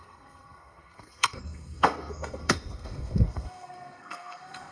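Stunt scooter wheels rumbling over a concrete skatepark bowl, with several sharp clacks of the scooter striking the concrete starting about one and a half seconds in.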